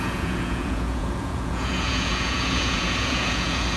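Ujjayi breathing through the nose: a soft, throaty hiss from a slightly narrowed throat, which grows brighter and stronger about two seconds in.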